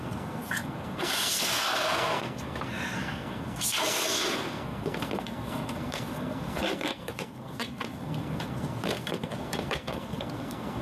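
Rubber balloon being rubbed and squeezed: two longer rubbing stretches, then a run of short squeaks and smacks.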